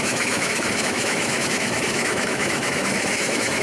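Fast, steady rubbing as the bare zinc body of a die-cast toy car is buffed by hand with car wax to polish off oxidation.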